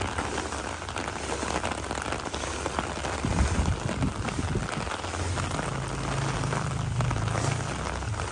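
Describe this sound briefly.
Steady rain falling on a flooded concrete rooftop, an even hiss of drops on standing water, with irregular low rumbles now and then.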